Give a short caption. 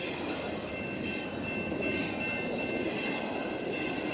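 Freight cars of a long train rolling past close by: steady rumble of wheels on rail with clickety-clack over the rail joints and a thin steady high-pitched squeal.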